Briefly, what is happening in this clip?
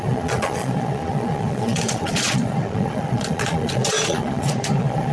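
Kitchen-counter handling sounds: scattered clinks and knocks of utensils and packaging being set down and picked up beside a wok.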